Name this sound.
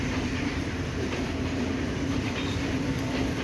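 train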